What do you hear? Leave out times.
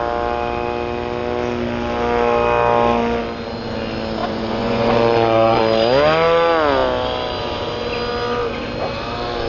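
Electric RC flying wing's motor and propeller whining, the pitch rising and falling again and again as the throttle changes and the wing makes close passes.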